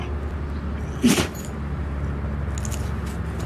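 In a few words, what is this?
dog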